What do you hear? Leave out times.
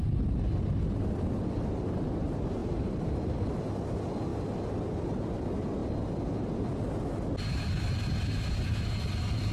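A boat's LLY Duramax 6.6-litre V8 turbo-diesel runs steadily at part-throttle cruise, mixed with rushing water and wind.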